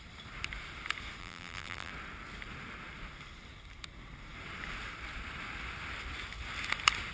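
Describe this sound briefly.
Wind buffeting the microphone and water rushing and splashing past the hull of a heeled sailboat driving through choppy water. A few sharp knocks sound through it.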